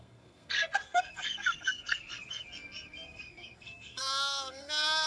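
A small animal cornered by a cat gives a rapid run of high-pitched squeaks, several a second, for about three seconds. Two long, drawn-out cries follow near the end.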